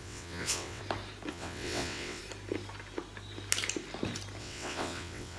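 A person chewing roast chicken and picking at it on a plate with the fingers: faint mouth sounds and scattered small clicks, over a steady low hum.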